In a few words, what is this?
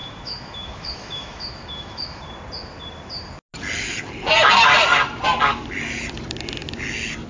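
duck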